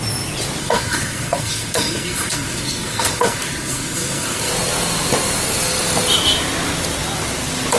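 Meat cleaver chopping raw chicken on a wooden chopping block: a handful of sharp, irregularly spaced chops, about seven in all, over steady shop background noise.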